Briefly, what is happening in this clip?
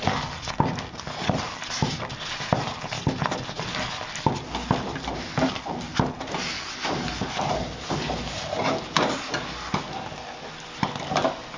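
Wooden spatula stirring finger-millet dhido in a metal pot.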